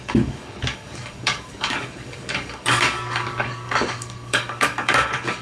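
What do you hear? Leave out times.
Irregular clicks and knocks of metal and plastic as a circular saw's blade is fitted, a key worked on the blade bolt and the saw's guard and base handled; a few knocks leave a short metallic ring.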